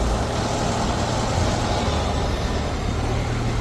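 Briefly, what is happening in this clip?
Nissan Altima's QR25 four-cylinder engine idling steadily, running again now that the ignition-coil wire shorting against the cam sensor bolt has been fixed and the blown fuse replaced.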